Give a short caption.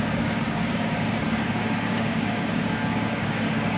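John Deere 6950 self-propelled forage harvester running steadily under load as it cuts and chops a standing crop and blows it into a trailer. Loud, even machine noise from the engine and chopping gear, with a high whine that slowly wavers in pitch.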